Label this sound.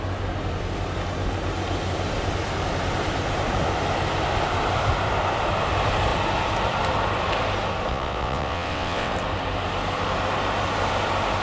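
excavator engine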